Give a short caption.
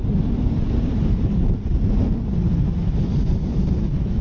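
Wind buffeting an outdoor microphone over surf washing onto a beach, a steady loud rumble.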